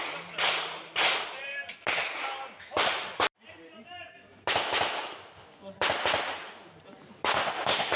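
Pistol shots in a practical shooting course of fire: single sharp reports at uneven intervals, each with a short echo, then a quicker string of several shots near the end.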